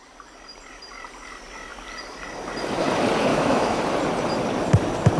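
Outdoor nature ambience fading in from silence: a steady wash like water or surf with faint chirps. About five seconds in there is a sharp tap and a softer second one, and right at the end a low tone begins sliding downward.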